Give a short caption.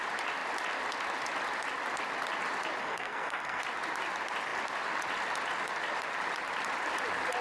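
A large crowd applauding without a break: many hands clapping in a dense, even patter, with a few voices heard faintly under it.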